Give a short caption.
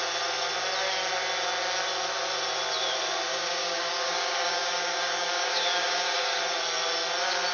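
Quadcopter drone propellers humming in a hover: a steady, layered whine that dips slightly in pitch now and then as the motors adjust.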